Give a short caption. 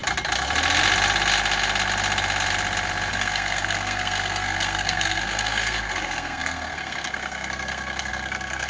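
The homemade log splitter's engine being started: two short tries that die away.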